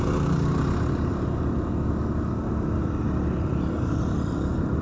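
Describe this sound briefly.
Motorcycle engine running under way, with wind noise on the microphone.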